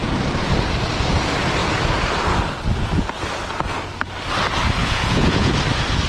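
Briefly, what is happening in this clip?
Skis hissing and scraping over hard-packed snow while wind buffets the microphone, the noise rising and falling with the turns.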